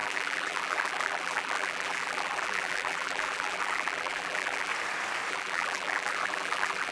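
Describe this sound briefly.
Large audience applauding steadily and without a break in a large church.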